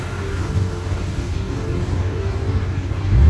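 Jeep Wrangler engine running with a steady low rumble, revved briefly about three seconds in.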